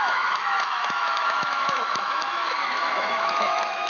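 Audience cheering and screaming, many high voices held at once, with scattered claps.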